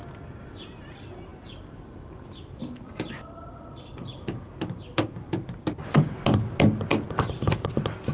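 Hands kneading bread dough in a large steel bowl: a run of irregular sharp slaps and knocks that grows loud about five seconds in.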